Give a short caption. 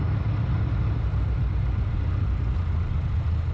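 The flat-four engine of a 1949 Aeronca Champ 7CCM, heard from inside the cabin.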